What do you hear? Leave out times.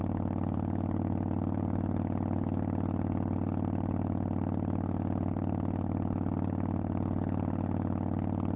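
Harley-Davidson Sportster Forty-Eight 1200's air-cooled 1200 cc V-twin, breathing through loud Vance & Hines aftermarket exhaust pipes, running at a steady engine speed with an unchanging pitch.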